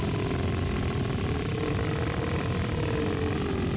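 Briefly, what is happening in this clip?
Gorenoise.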